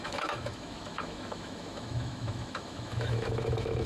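A few light clicks and taps from fingers working an aerial cable plug onto its socket inside a cassette boom box's plastic casing. A low steady hum comes in during the second half.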